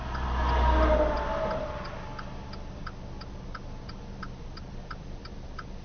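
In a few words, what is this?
turn signal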